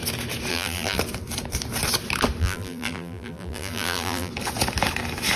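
Paper banknotes rustling and crinkling as they are handled and slid into a clear plastic pocket of a ring binder, with scattered soft crackles and a few light clicks.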